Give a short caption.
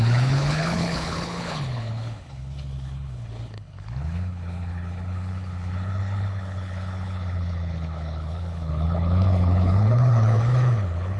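4x4 off-road vehicle engines revving up and down, the pitch rising and falling with the throttle.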